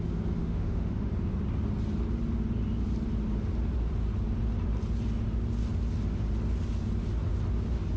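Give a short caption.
Sightseeing ship's engines running with a steady low drone under wind on the microphone and the rush of the churning wake.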